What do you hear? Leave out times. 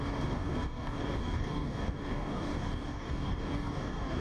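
Sport motorcycle engine running at a steady cruising speed under heavy wind rushing over the microphone. The engine note holds nearly steady, drifting only slightly in pitch.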